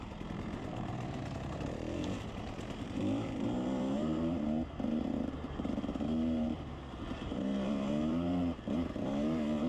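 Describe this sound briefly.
Two-stroke dirt bike engine being ridden, its pitch rising and falling repeatedly as the throttle is worked.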